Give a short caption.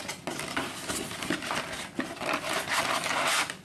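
Cardboard box packaging and a clear plastic tray being handled and pulled apart: uneven rustling, scraping and crinkling, with a few sharp clicks.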